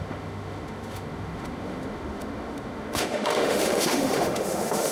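Plastic milk bottle filled with oxyhydrogen (knallgas) exploding: one sharp bang about two and a half seconds in, then about a second of crackling and clattering with a second loud crack, as the bottle ruptures.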